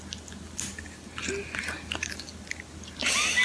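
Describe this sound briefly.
A person biting and chewing a piece of frozen bubble gum, with small wet clicks and a couple of sharp clicks.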